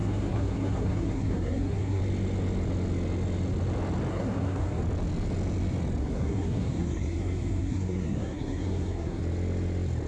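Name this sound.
ATV engine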